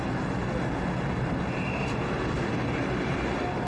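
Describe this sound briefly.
Steady engine and road rumble heard inside a car's cabin.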